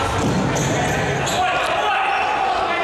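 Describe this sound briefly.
Futsal match in a large, echoing sports hall: players' shouts and calls, with the ball being kicked and bouncing on the hard court floor.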